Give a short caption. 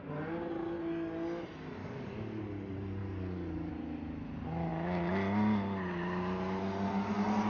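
Rally car engine revving hard on a coned course, its pitch climbing and dropping with gear changes.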